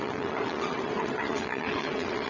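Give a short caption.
Caged green parakeets giving about three short calls.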